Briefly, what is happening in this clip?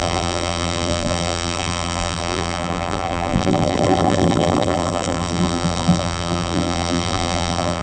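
Scuba diver breathing through a regulator underwater.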